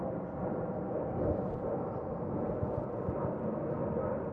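Honeybees buzzing around an open hive: a steady, dense hum of many bees.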